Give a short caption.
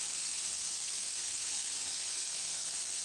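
Flour-dredged pork chops frying in hot canola oil in a skillet: a steady high sizzle.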